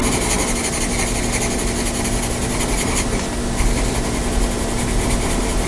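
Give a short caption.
Colored pencil shading on a coloring-book page.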